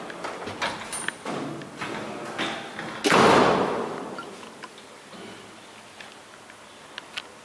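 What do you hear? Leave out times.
Metal elevator gates being opened and banged shut.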